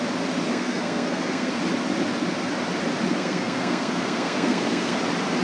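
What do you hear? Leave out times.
Montreal Metro MR-63 rubber-tyred subway car running through a tunnel.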